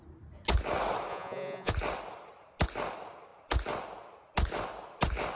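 Semi-automatic pistol fired seven times in slow succession, about one shot a second and a little quicker toward the end, each shot followed by a short echo dying away.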